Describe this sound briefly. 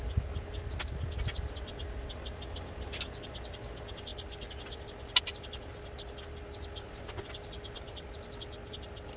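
A handful of sharp metallic clanks and knocks, scattered through, from an engine hanging on an engine hoist being guided and lowered into a car's engine bay, over a steady low hum.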